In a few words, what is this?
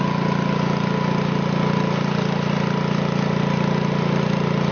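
chipper-shredder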